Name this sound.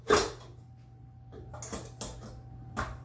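stand mixer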